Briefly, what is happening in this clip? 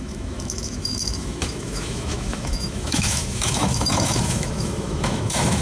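Small bell on a pet prairie dog's collar jingling lightly as the animal is handled, with several rattling clacks from a wire cage and its door.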